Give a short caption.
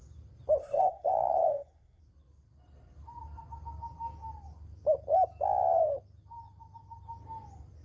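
Spotted dove cooing.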